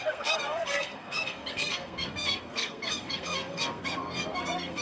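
A bird calling over and over in a fast run of short, high, arched chirps, about four a second.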